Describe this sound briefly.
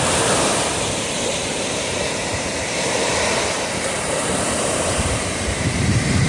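Sea waves breaking and washing up on the beach.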